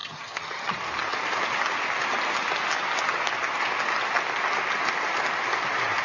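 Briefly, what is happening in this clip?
Audience applauding.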